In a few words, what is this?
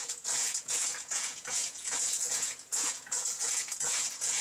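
stirring pan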